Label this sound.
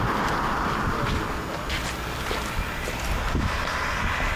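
traffic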